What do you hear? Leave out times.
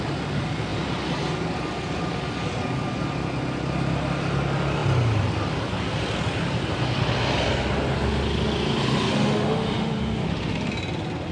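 Honda motorcycle engine running steadily while riding through city traffic.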